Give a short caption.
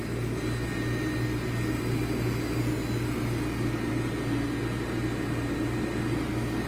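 Steady low hum of a Walter Helitronic Mini Power CNC tool and cutter grinder standing powered up, with a faint high whine over it.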